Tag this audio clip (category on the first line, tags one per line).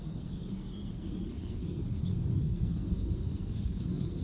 Soundscapes > Nature
ambience
birds
field
morning
nature
recording